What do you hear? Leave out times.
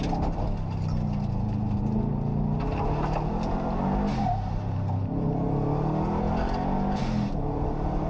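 Rally car engine heard from inside the stripped cabin, driven hard: the revs climb and drop several times through gear changes, with a few short sharp cracks in between.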